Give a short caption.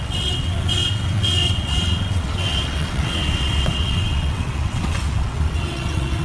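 Steady road-traffic rumble with a vehicle horn honking high-pitched in a string of short toots.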